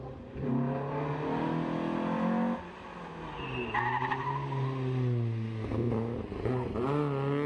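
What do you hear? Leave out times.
Volvo 240 rally cars' engines revving hard, pitch climbing and dropping again and again through gear changes and lifts, as the cars pass one after another, with some tyre squeal as they slide through the corners.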